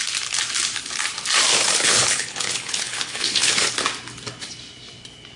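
Foil wrapper of a Pokémon booster pack crinkling and crackling as it is handled and torn open, loudest about one and a half seconds in and dying away about four and a half seconds in.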